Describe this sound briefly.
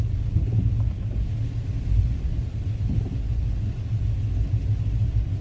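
Inside a car driving in rain.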